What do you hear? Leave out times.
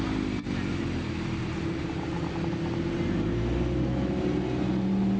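Audi R8 V10 sports car engine revving, its pitch rising and falling.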